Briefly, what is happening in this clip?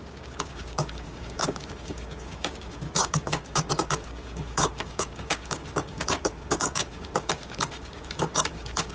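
A metal spoon stirring and scraping a vegetable mixture in a stainless steel bowl, in scattered clinks and clicks.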